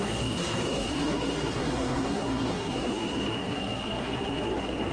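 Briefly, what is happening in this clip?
New York City Subway cars running through an underground station with a steady rumble, overlaid by long, high, steady squeals of the kind wheels make on the rails.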